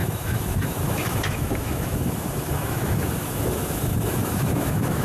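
Wind buffeting the camera microphone outdoors on a ski slope: a heavy, fluctuating low rumble with hiss that starts abruptly a moment in.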